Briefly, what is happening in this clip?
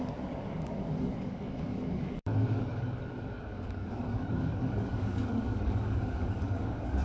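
Rhaetian Railway narrow-gauge train running, a steady low rumble of the wheels on the rails.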